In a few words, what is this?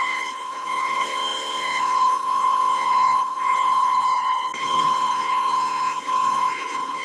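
router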